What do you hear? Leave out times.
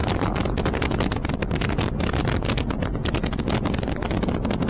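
Aircraft engine running steadily in flight under loud, constant wind buffeting on the microphone.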